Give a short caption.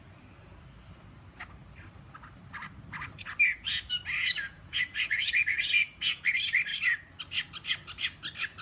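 Caged Chinese hwamei, a three-moult fighting bird, singing in long, varied runs of quick rising and falling notes.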